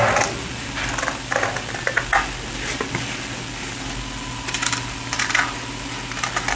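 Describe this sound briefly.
Large tailor's shears snipping through stiff buckram: faint, scattered crisp snips.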